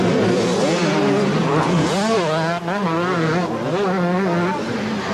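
Two-stroke motocross bikes racing, several engines revving up and down together as the riders accelerate and back off.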